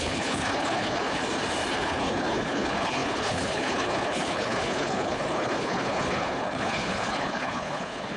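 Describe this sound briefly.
Long freight train of covered goods wagons, hauled by an FS E655 electric locomotive, rolling past: a steady rumble of wheels on rail with high squealing from the wheels.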